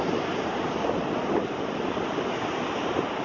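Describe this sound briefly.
Boeing 747-400 freighter's four jet engines at climb power just after takeoff: a steady, loud rumbling jet noise from the departing airliner.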